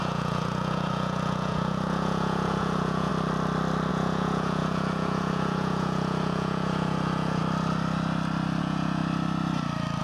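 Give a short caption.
BCS 850 walk-behind tractor's engine running steadily under load while it drives a Berta rotary plow through sod.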